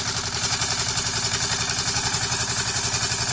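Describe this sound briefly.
Engine of a two-wheel walking tractor with a reaper attachment, running steadily at idle.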